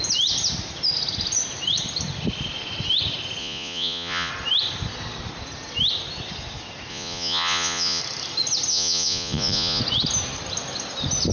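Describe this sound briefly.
Songbirds chirping over and over: short sharp calls and quick trills, against steady outdoor background noise.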